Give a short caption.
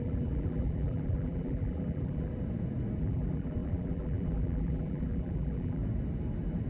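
Airliner cabin noise on approach: the turbofan engines and rushing airflow make a loud, steady noise, with a faint steady hum running through it.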